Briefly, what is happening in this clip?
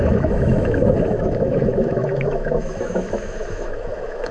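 Rushing river water heard by a camera submerged in a waterfall's plunge pool: a steady, muffled, low rumble with scattered clicks and knocks.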